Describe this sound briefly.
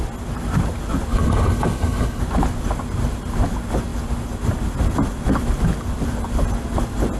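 Light scattered knocks and taps of an angler shifting his feet and handling gear on a small fishing boat's deck.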